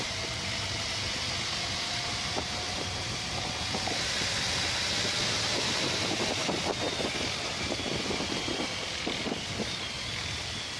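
Wind rushing over a helmet-mounted camera on a moving motorcycle, with the Honda ST1300 Pan European's V4 engine running underneath as it speeds up. A few short ticks come through in the middle.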